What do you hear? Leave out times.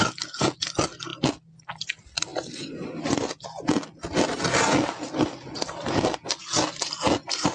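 Close-up crunching and chewing of slushy, syrup-soaked crushed ice, a rapid run of wet crunches that keeps on with short pauses.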